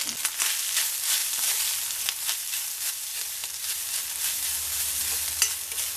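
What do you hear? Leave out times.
Oil sizzling in a black kadai as dried shrimp, shallots and grated coconut fry, with a steel spoon scraping and clicking against the pan as it stirs.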